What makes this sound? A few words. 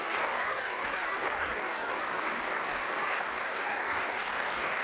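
audience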